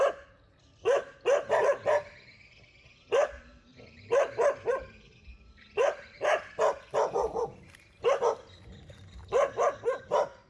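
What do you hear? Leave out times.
Dogs barking repeatedly in volleys of short, sharp barks.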